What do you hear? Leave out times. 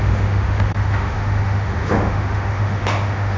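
Steady low hum under an even background hiss, with a few faint clicks.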